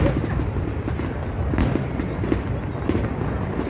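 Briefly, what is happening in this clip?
Aerial fireworks shells bursting overhead: about six sharp bangs at uneven intervals, over a steady background noise.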